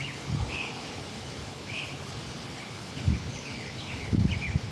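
Small birds chirping in short, scattered calls, with a few low rumbles on the microphone in the second half.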